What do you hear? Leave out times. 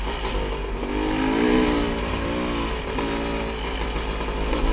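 Honda CR500 two-stroke single-cylinder dirt bike engine, heard from the rider, revving up and falling back again and again as it is ridden along a dirt trail. A steady low rumble of wind on the microphone runs underneath.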